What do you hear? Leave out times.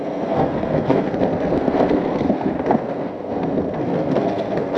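Hurricane Katrina's wind blowing hard with rain, full of rapid crackling and flapping.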